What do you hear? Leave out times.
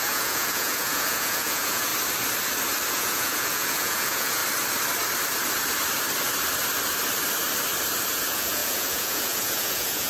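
Waterfall rushing, heard from right at its brink.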